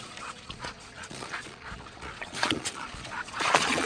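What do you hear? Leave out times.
A dog vocalizing excitedly as it wades in after a hooked fish, with water splashing in bursts as the fish thrashes at the landing net.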